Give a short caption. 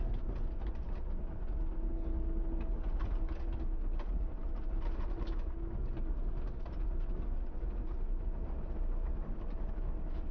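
John Deere 60D mini excavator working: its engine and hydraulics run steadily under load with a constant whine, broken by frequent metallic clanks and creaks.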